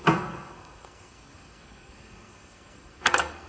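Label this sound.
lathe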